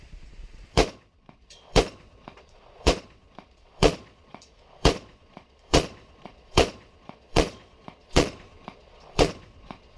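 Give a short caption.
Smith & Wesson SD9VE 9mm pistol being fired.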